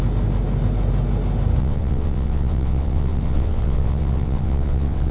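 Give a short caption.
Steady low mechanical hum inside an enclosed Ferris wheel gondola, with a few low tones that hold unchanged throughout.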